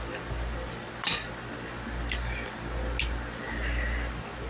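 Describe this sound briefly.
Metal spoon clinking against a bowl while scooping rice: a few scattered sharp clicks.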